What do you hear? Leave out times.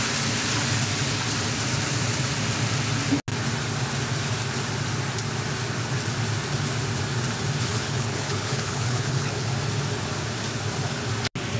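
Pilaf base of meat, onion and carrot frying in a large kazan: a steady sizzling hiss over a low rumble from the fire beneath.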